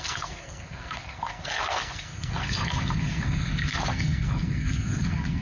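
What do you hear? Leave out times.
Hands sloshing and splashing in shallow muddy paddy water, scooping and groping through the mud in irregular short splashes and trickles.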